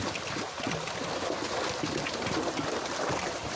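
A crowded mass of fish thrashing in shallow water inside a drawn-in seine net, a steady churning splash with many sharp irregular slaps.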